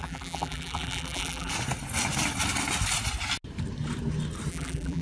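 Animal-drawn racing cart running over a dirt track, a rushing noise that grows loud about two seconds in and cuts off abruptly after about three and a half seconds. Steady open-air noise with wind on the microphone follows.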